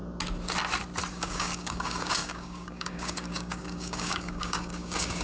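Hands handling paper banknotes: soft rustling with many small irregular taps, one a little louder about two and a half seconds in, and a calculator key pressed.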